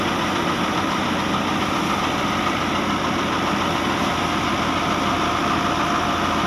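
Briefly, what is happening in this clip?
Wheat thresher driven by a Dabang 85 tractor running steadily under load: the tractor engine's drone mixed with the thresher drum's whir and a steady whine, unchanging as sheaves are fed in.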